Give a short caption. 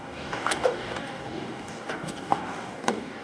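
Hand work on a stainless-steel control cabinet.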